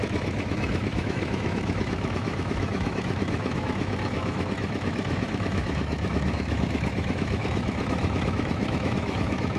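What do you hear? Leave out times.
Engine of a roller-type sugarcane juice crusher running steadily at idle.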